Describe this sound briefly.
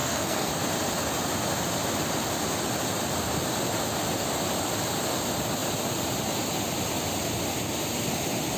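Water pouring over a dam's spillway crest and crashing below: a loud, steady rush of falling water.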